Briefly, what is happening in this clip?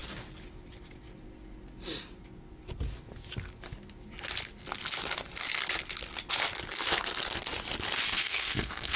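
Foil wrappers of 2018 Bowman baseball card packs crinkling and tearing as the packs are opened and the cards handled, in repeated bursts.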